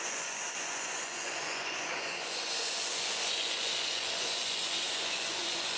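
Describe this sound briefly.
Oxy-fuel cutting torch of a CNC cutting machine cutting through 10 mm St3 steel plate, with the steady, loud hiss of the cutting oxygen jet and flame.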